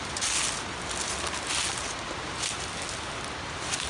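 A few faint crackles and crunches of dry leaves and twigs underfoot, scattered over a steady low outdoor hiss.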